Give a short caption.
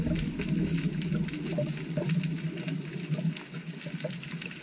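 Underwater ambience heard through a GoPro's waterproof housing: muffled rushing water noise with scattered faint clicks.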